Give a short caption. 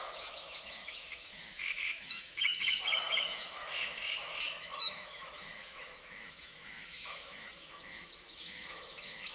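Several songbirds singing together.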